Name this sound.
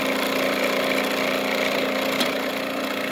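vibratory tumbler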